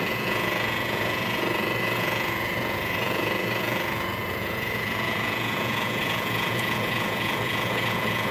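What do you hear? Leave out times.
Percussive massage gun running steadily, its head hammering rapidly into the muscles to loosen them up.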